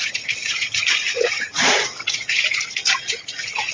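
Irregular small splashes and drips of water as live fish flap in a seine net gathered in shallow pond water and are lifted out by hand.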